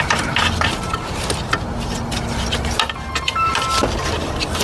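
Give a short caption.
Scattered light clicks and knocks of gloved hands and a tool working at the alternator's wiring connector and terminal.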